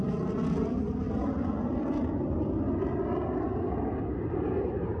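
F-16 fighter jet's engine roaring in flight overhead, a steady loud roar whose higher hiss fades over the few seconds as the jet pulls away.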